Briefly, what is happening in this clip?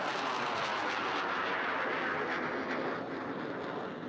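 F-16 fighter jets in full-afterburner takeoff and climb-out: a loud, rough jet roar. It sweeps and swishes as one jet passes close.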